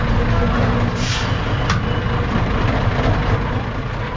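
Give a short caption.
Truck engine and drivetrain running as the truck drives, heard from under the chassis beside the propeller shaft and rear axle.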